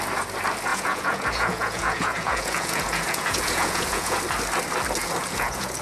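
Water splashing and pouring off a wet fishing net as it is hauled in over the side of a small boat, with a quick run of splashes about half a second in. A low steady hum runs underneath.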